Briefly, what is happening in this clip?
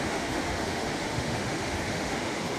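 Steady rush of surf washing on the shore.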